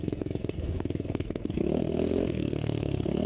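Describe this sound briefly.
Off-road motorcycle engine ridden hard through sand.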